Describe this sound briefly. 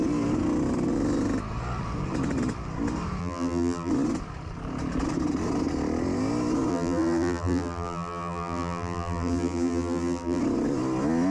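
Yamaha YZ125X single-cylinder two-stroke dirt bike engine under hard riding, the revs climbing in repeated rising sweeps and dropping away as the throttle is opened and shut.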